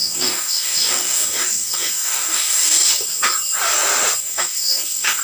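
Crickets chirping in a quick, even pulse over a faint steady hiss, with a couple of light clicks of a spoon on a plate.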